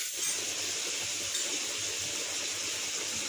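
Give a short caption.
Butter sizzling as it melts in a hot steel kadhai on a gas burner.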